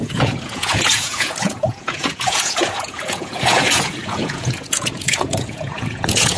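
Seawater splashing and dribbling as a freshly caught squid is hauled in on a hand line and dropped into a bucket of water, with irregular splashes and the loudest about three and a half seconds in.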